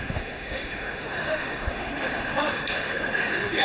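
Background chatter of many people in a large gym hall, with one sharp click or smack about three quarters of the way in.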